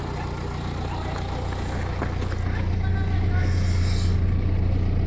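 Car engine idling: a steady low hum that grows a little louder toward the end.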